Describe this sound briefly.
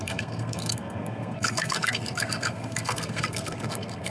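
Milk pouring from a carton into a pot in several short spells of splashing liquid.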